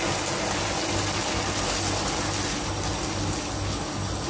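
Chickpea stew in tomato sauce simmering in a nonstick pan on a gas burner: a faint, steady bubbling crackle.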